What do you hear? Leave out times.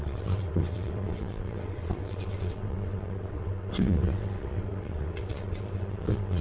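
Hands handling a small plastic squeeze bottle and a small gearmotor on a wooden workbench.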